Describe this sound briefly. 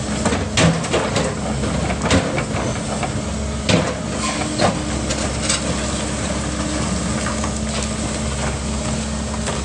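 Tracked hydraulic excavator running steadily while its bucket knocks down and breaks up a concrete-block wall.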